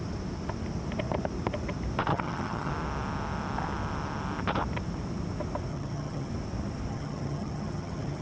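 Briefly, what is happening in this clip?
Steady low rumbling outdoor background noise.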